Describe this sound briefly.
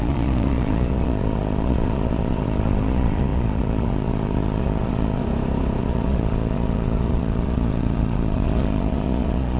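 Tuned 125cc motorcycle engine, with modified intake and exhaust and ignition advanced to 42 degrees, pulling hard under acceleration.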